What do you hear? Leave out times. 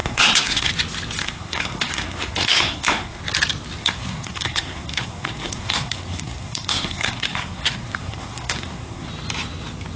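Plastic display bezel of a Lenovo ThinkPad T470 being pried off the LCD by hand: irregular sharp snaps as the clips let go and crackling as the adhesive tape peels away.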